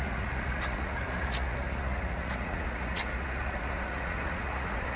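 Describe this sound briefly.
Mercedes-Benz SL63 AMG's V8 idling steadily, an even low drone with no revving.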